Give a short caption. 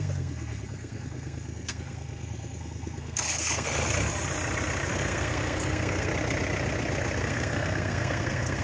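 Kubota L4708 tractor's diesel engine running.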